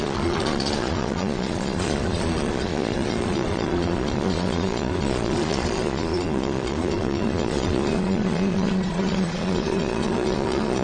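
CSX coal hopper cars rolling past: a loud, steady rumble of steel wheels on rail, with a low steady tone running through it that grows stronger for a couple of seconds near the end.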